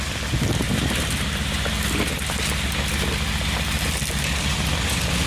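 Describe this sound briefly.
Mercedes-Benz G 500 4x4² concept's twin-turbo V8 running as the truck drives over a rough gravel track.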